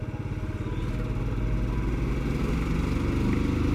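Motorcycle engine running under way with a steady pulsing exhaust beat, its note rising and getting louder toward the end as the bike accelerates.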